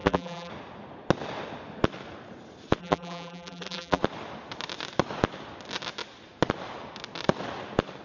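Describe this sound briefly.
Black Cat Bull Run firework cake firing a long string of shots.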